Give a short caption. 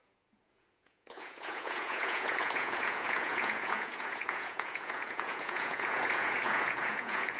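Audience applauding: a short hush.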